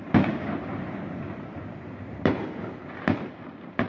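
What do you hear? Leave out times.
Aerial fireworks display heard from afar.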